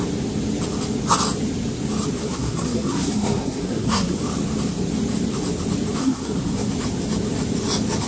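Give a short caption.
Steel fountain pen nib scratching faintly across paper in short, irregular cursive strokes, over a steady low hum.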